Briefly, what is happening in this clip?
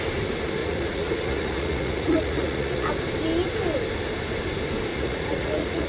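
Inside a double-decker express bus.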